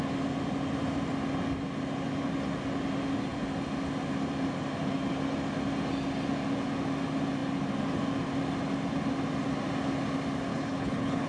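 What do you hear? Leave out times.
2007 Peterbilt 340 crane truck's diesel engine running steadily to drive the crane hydraulics as the boom swings, with one steady droning tone over the engine noise.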